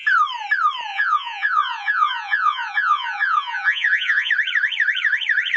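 Boat security alarm siren sounding after being triggered, cycling through its tones. It gives repeated falling whoops, about three a second, then switches about four seconds in to a fast up-and-down warble.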